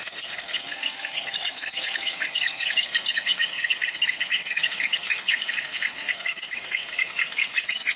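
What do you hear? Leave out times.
Insect chorus around a weedy tropical canal bank: a steady high-pitched drone.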